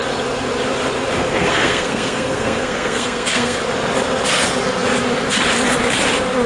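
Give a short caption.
Many honeybees buzzing in a steady hum around an overwintered hive wrapped in tar paper; the colonies have come through the winter well.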